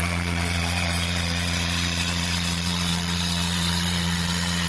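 Tractor diesel engine running steadily at a constant speed, a loud low hum that holds the same pitch throughout.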